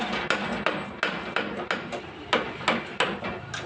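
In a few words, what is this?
hammer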